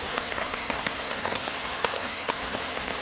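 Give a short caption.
Steady rain, with many single drops ticking close by.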